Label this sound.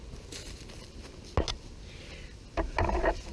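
wind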